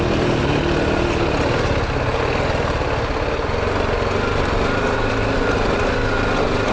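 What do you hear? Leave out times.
BMW G 310 GS single-cylinder motorcycle engine running under load as the bike climbs a rough dirt mountain track.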